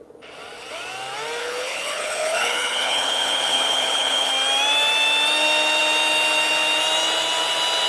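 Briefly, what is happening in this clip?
Handheld power drill boring a twist bit into a solid SLA-printed resin figure.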